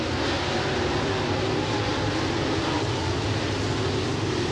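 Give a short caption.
A field of dirt late model race cars with V8 engines running hard around a dirt oval: loud, steady, overlapping engine noise from many cars at once.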